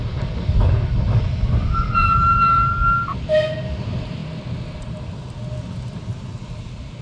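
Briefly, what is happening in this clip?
Electric tram rolling away along the rails, its low rumble fading as it goes.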